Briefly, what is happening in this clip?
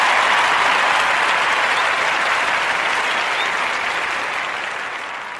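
Audience applause.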